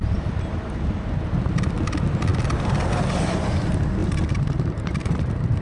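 Wind buffeting the camera microphone on a fast e-bike ride: a loud, steady low rumble that starts suddenly just after the start, with a light rattle of clicks over it.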